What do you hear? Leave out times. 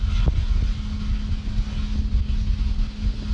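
Launch-pad ambience around a fuelled Falcon 9 venting vapour: a steady low rumble with a constant hum.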